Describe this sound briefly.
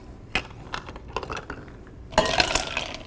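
Ice cubes scooped out of a glass bowl with an ice scoop and tipped into a tall glass.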